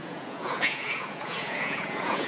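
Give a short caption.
Macaque calling.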